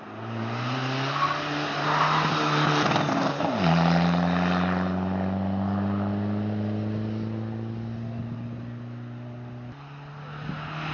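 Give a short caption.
Audi A3 autoslalom car driven hard through a cone course, its engine revving up and dropping back again and again through gear changes and lifts between the cones, with tyre squeal on the tarmac.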